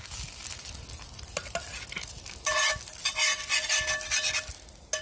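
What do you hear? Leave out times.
A metal spatula scrapes fried eggs out of a frying pan onto an enamel plate in several bouts of scraping, with the metal ringing.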